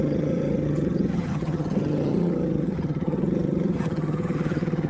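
Motorcycle engine running at low speed under the rider, its revs rising and falling a little, then holding steady near the end as the bike slows.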